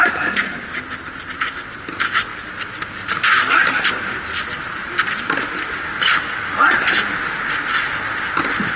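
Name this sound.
tennis ball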